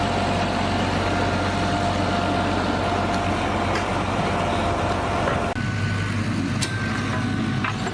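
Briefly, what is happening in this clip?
Pulling tractor engines idling steadily as the machines roll slowly at low speed.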